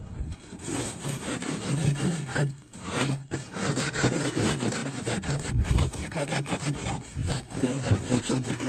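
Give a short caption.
Hand brushing and wiping snow off the face of a trail map sign close to the microphone.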